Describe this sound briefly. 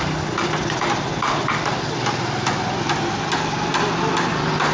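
Street ambience with a motor engine running steadily.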